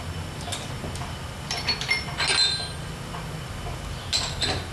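Steel tooling on a drill press clinking and ringing as the drill chuck is handled: a cluster of sharp metallic clinks about two seconds in and more near the end, over a low steady hum.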